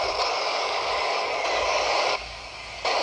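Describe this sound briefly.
FM static hiss from a Yaesu VX-5R handheld transceiver's speaker, tuned to the AO-51 satellite downlink with no voice on it. The hiss is steady.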